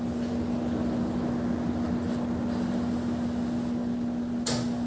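Diesel generator set running steadily with a constant hum. A single sharp click sounds over it near the end.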